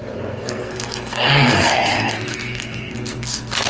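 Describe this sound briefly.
Foil booster pack wrapper crinkling and being torn open by hand.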